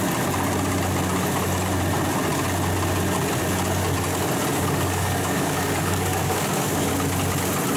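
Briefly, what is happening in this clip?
Kubota DC-70 combine harvester running steadily while it cuts and threshes rice: a constant low engine drone that swells and dips, with a wash of machinery noise above it.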